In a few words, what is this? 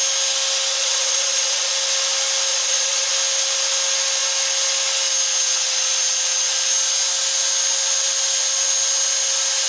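angle grinder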